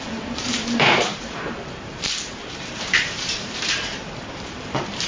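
Handling noises while Christmas lights are strung on an artificial tree: one sharp knock about a second in, then a few faint clicks and rustles over a steady hiss.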